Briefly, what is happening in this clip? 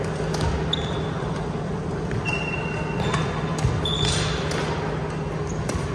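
Badminton doubles rally on a wooden gym floor: sharp racket hits on the shuttlecock and short, high sneaker squeaks, over a steady low hum.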